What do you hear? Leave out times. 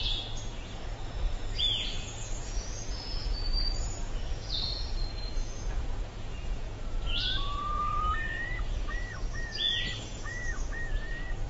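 Birdsong from several birds: many short, high chirps and quick downslurred notes repeating throughout.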